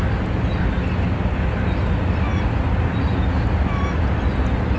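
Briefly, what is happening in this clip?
The Pacific Navigator pilot boat's engines run with a low, steady drone.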